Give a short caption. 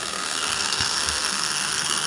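Tattoo machine running with a steady high whirring buzz as its needle lines a band tattoo on the skin.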